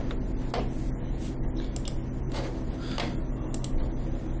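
A handful of sharp computer mouse clicks, spaced irregularly, over a steady low hum.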